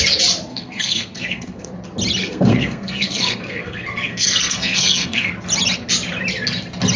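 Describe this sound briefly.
Budgerigars chattering and squawking: a dense run of rapid, high-pitched chirps with a few brief lulls.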